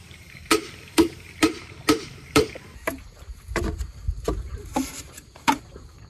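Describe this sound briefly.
Bamboo knocking on bamboo.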